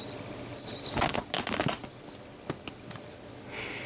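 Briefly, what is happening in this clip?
A calico kitten at play: two short high-pitched bursts of noise.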